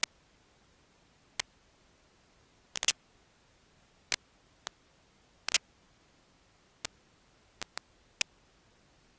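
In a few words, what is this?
clicks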